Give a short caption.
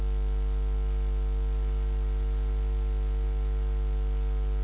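Steady electrical mains hum with a stack of overtones and a light hiss, unchanging throughout.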